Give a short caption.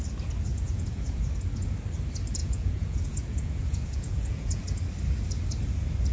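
Insects chirping in quick, irregular high chirps over a steady low rumble.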